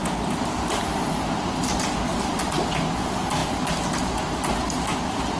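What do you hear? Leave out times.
A cat clawing a sisal-rope scratching post: irregular sharp clicks and scratches as its claws catch and pull on the rope.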